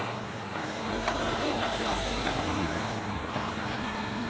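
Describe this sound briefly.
Road traffic.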